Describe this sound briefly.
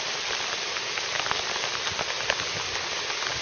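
Heavy rain falling on pond water and marsh plants: a steady hiss packed with small drop ticks.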